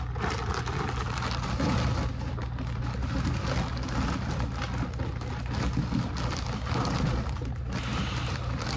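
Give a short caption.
A plastic bag of small-animal bedding crinkling and rustling as it is handled and its contents are scooped out by hand, with crackly rustling throughout, over a low steady hum.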